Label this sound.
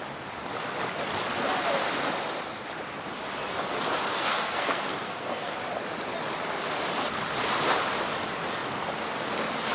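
wind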